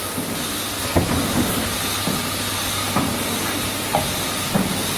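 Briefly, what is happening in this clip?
Syringe assembly and blister packing machinery running: a steady hiss of compressed air with constant mechanical clatter and small clicks and knocks.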